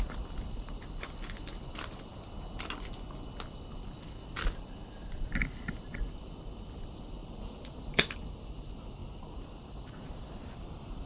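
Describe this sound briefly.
Steady, high-pitched insect chorus. Scattered light clicks and taps punctuate it.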